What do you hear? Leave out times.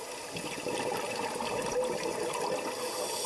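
A scuba diver's breathing through a regulator, heard underwater.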